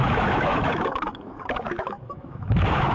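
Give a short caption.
Water splashing and bubbling right against the microphone as the camera is plunged under water.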